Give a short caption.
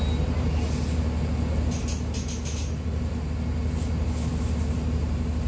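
Mercedes-Benz O-500U city bus's Bluetec 5 diesel engine running at a steady low drone, with light clicks and rattles over it at times.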